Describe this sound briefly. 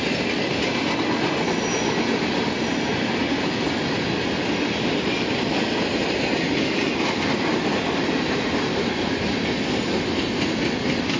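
CSX freight train's cars rolling steadily past: a continuous rumble of steel wheels on rail, with the clickety-clack of wheels over rail joints.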